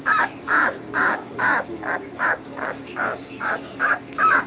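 Young basset hound puppy crying in short, evenly spaced yelps, a little over two a second.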